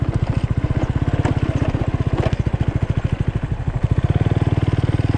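Bajaj Pulsar 135's single-cylinder engine running steadily under way, an even, rapid beat of firing pulses.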